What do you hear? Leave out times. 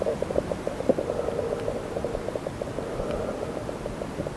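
Underwater ambience in a rocky tide pool.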